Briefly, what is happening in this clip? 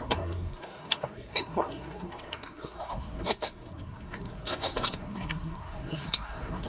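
Close-miked eating sounds from two people eating by hand: irregular wet mouth clicks, lip smacks and chewing, with fingers working food on steel plates.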